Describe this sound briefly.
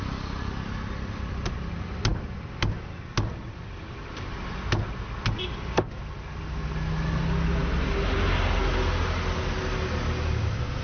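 Road traffic rumbling past.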